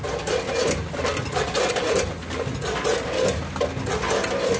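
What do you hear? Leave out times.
Multihead combination weigher of an Austin 420 vertical form-fill-seal combo bagger running on cookies.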